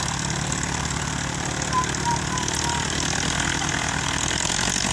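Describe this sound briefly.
Cessna 182P Skylane's six-cylinder piston engine and propeller droning steadily as the light aircraft flies in on approach to land.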